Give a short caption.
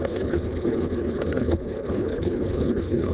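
Steady, loud rush of wind and road noise from a racing bicycle at speed, with no break.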